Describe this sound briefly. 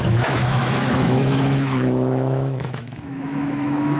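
Rally cars, among them Mitsubishi Lancer Evolutions and a Peugeot 208 R5, passing one after another at full throttle, engines revving hard, the pitch climbing through each gear and dropping at each shift.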